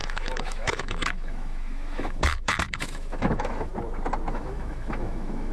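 A quick run of sharp clicks about half a second in, then a few loud knocks near the middle and lighter clicking after, over a steady low hum.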